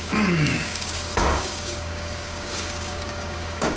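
A short falling grunt of effort, then one heavy thud about one and a half seconds in as a heavy power inverter is set down on a countertop, and a lighter knock near the end.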